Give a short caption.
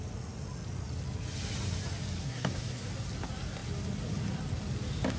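Fish frying in hot oil.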